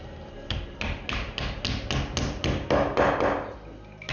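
Hammer tapping a plastic wall plug into a hole drilled in a plaster wall: a quick run of light strikes, about five a second, starting just under a second in and stopping shortly before the end.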